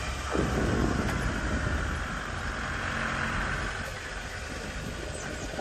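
Steady low rumble of a moving vehicle running throughout.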